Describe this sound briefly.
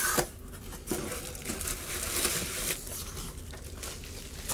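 Cardboard box flaps being handled and plastic bubble wrap rustling and crinkling as it is pulled out of the box, in irregular bursts.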